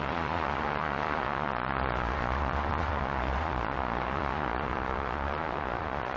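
Rocket engines firing at liftoff: a loud, steady rush of noise over a deep rumble.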